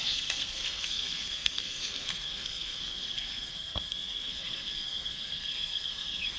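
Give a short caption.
Steady, high-pitched chorus of insects droning without a break, with a few faint clicks.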